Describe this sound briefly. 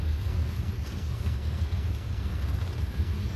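Freight train of covered hopper cars rolling past close by: a steady low rumble of steel wheels on rail, with faint scattered clicks.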